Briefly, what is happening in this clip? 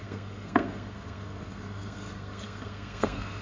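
Filleting knife cutting a skinned monkfish tail on a plastic cutting board, with scattered clicks and knocks of the blade and hands on the board.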